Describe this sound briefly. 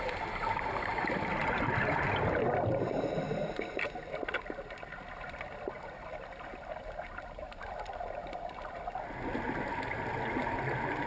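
Underwater scuba sound.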